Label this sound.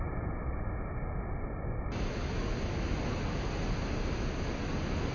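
waterfall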